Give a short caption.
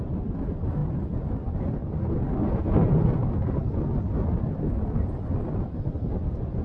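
Steady rumble of a car on the move.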